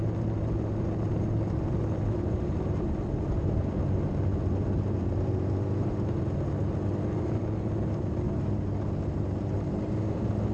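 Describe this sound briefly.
Yamaha R6 inline-four motorcycle engine in a micro sprint car, heard onboard.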